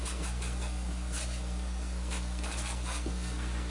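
Sharpie marker writing on paper: a run of short, separate scratchy pen strokes as symbols are drawn, over a steady low hum.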